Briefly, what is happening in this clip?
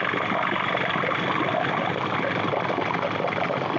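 Boat motor running steadily at trolling speed, with wind and water noise and scattered sharp clicks and knocks.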